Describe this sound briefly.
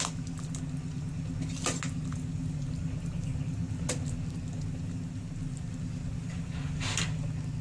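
Sharp clicks and taps of a metal ladle against a stainless steel soup pot as the soup is stirred, scattered irregularly, over a steady low hum.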